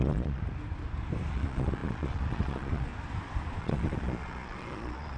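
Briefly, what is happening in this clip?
Wind buffeting the microphone and road noise while riding a Teverun Fighter 11 electric scooter.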